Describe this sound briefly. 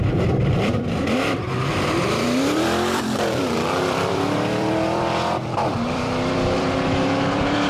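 Cars launching from a standing start in a drag race and accelerating hard down the road.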